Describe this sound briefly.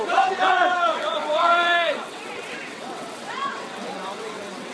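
Spectators cheering a swimming race.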